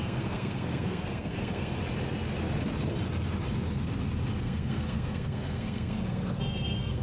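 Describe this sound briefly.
Taxi engine running steadily with road and wind noise, heard from inside the moving cab.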